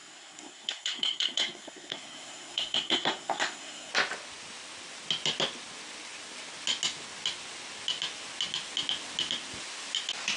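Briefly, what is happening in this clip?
A hand tool scraping and gouging wood out of a narrow groove in a log.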